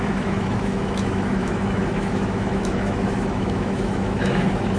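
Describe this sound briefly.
Steady low electrical hum over faint room noise, with soft irregular clicks of knitting needles as stitches are worked.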